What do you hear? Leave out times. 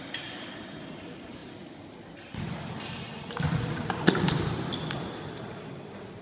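Table tennis ball clicking off rubber paddles and the table during a rally.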